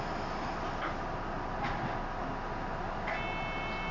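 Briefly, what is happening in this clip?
Isuzu PKG-LR234N2 city bus heard from inside while running: steady engine and road noise, with a few scattered clicks and rattles.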